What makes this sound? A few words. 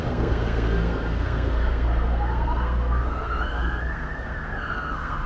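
siren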